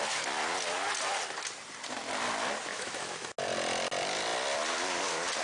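Trials motorcycle engines revving up and down in quick, repeated swings of pitch as the bikes are worked up a steep climb. The sound cuts out for a moment about three and a half seconds in.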